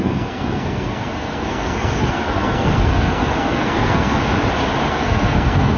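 Wind buffeting the microphone in uneven low gusts over the steady rush of ocean surf breaking on the beach.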